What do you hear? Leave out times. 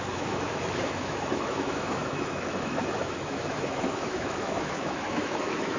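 Steady rushing hiss of flowing stream water, swollen by the monsoon rains.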